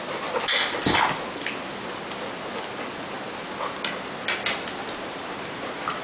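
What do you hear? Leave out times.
A metal muffin tin knocking and clicking irregularly as a dog noses tennis balls out of its cups to get the treats hidden beneath.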